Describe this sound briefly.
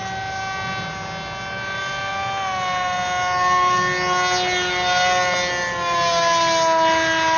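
Motor and propeller of a scratch-built radio-controlled model airplane in flight.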